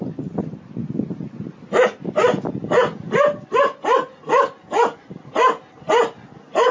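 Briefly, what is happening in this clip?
A medium-sized dog barking at a running front-loading washing machine.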